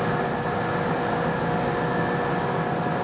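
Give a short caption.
Mazak M5 CNC lathe running with its spindle turning the chuck: a steady machine hum carrying several steady whining tones.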